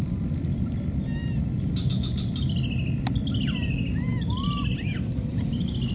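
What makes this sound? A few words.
animal calls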